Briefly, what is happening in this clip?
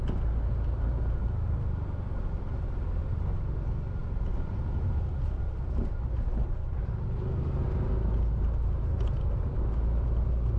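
Motorcycle engine running at low riding speed, a steady low rumble that rises and falls a little, with wind and road noise on the camera's microphone.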